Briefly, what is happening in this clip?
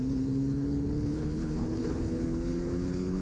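Sport bike engine heard from the rider's seat, under way in traffic.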